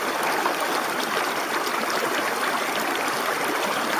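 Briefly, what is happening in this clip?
Small woodland stream pouring over a low rock ledge in a shallow cascade: a steady rush of splashing water with little deep rumble, unchanging throughout.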